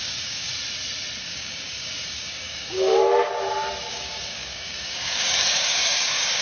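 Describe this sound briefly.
AD60-class Beyer-Garratt steam locomotive 6029 hissing steam.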